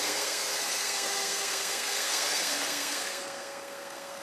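Festool plunge-cut circular saw running along its guide rail, cutting a wooden panel to length with dust extraction through the attached hose. A little over three seconds in, the saw is switched off and the noise fades to a low hum.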